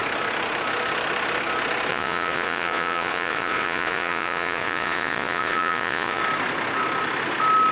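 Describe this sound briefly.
Heavy diesel dump trucks running steadily while their dump bodies are raised.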